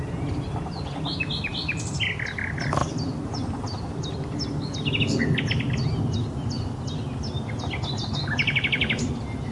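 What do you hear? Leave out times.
Common nightingale singing: varied phrases of rapid repeated notes and trills.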